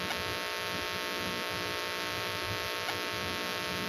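Steady electrical mains hum with a buzzy edge, made of many evenly spaced tones. Two faint clicks sound, one just after the start and one about three seconds in.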